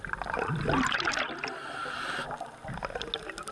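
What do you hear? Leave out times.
Scuba diver's own breathing through a regulator, heard underwater through the camera housing.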